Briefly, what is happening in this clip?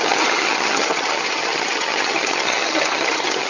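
Packaging-line belt conveyors and roller beds of a tray-stripping machine running steadily, with scattered clicks and knocks as cases move through and a steady high-pitched whine throughout.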